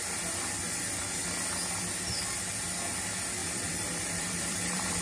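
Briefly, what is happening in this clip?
Steady hiss of steam from an O gauge model steam locomotive.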